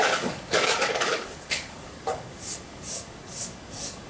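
Marker drawing on a whiteboard: a regular run of short, high swishes about two a second as vertical strokes are drawn, after some louder scuffing and handling noise in the first second and a half.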